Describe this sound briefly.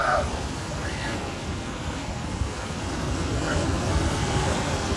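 Surf washing and breaking over rocks, a steady rush of water.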